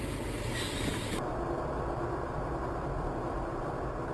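Steady vehicle noise recorded from inside a car by a dashcam: engine and road rumble. About one and a half seconds in it changes abruptly, becoming quieter and duller.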